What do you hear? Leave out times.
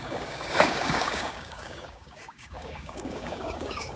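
Splashing in a shallow, muddy irrigation channel as a boy plunges in and paddles through the water.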